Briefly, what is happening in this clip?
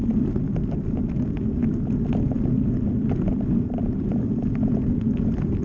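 Mountain bike ridden fast down a gravel forest trail: a steady rumble of tyres on the dirt and wind buffeting the microphone, with frequent short rattles and clicks from the bike over bumps.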